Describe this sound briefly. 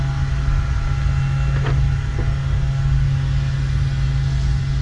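A motor running steadily with a humming whine.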